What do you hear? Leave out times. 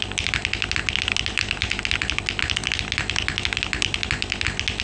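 Typing on a Dots87 mechanical keyboard with Y1 switches, GMK Oblivion keycaps and a polycarbonate plate: a fast, steady stream of keystrokes.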